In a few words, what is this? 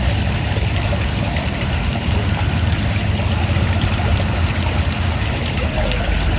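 outdoor ambience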